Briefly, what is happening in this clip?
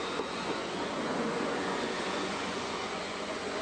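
Class 395 Javelin high-speed electric multiple unit running past close by, a steady rush of wheel and motor noise.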